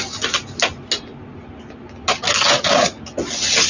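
Cardboard shipping box being opened by hand: a few short sharp clicks at first, then, after a brief pause, bursts of tape and cardboard scraping and rustling.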